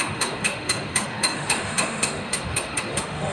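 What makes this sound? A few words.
mechanism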